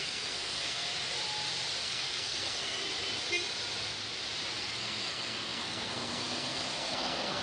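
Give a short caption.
Heavy rain hissing steadily on a flooded road, with cars and microbuses passing and their tyres swishing through the standing water.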